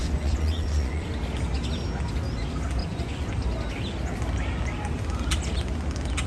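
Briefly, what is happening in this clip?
European starling singing: a rambling run of short clicks, chirps and high squeaky whistles, over a steady low background rumble.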